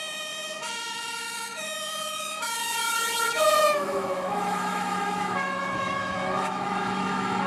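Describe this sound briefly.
German fire engines on an emergency run, sounding two-tone sirens. Several horns overlap out of step.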